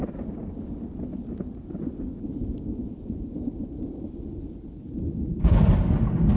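Thunder rumbling low and steady, then a loud thunderclap about five seconds in that rolls on.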